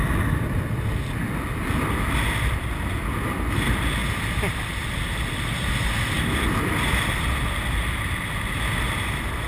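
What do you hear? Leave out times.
Wind rushing over the microphone of a camera on a tandem paraglider in flight, a steady low rumbling noise that swells and eases slowly.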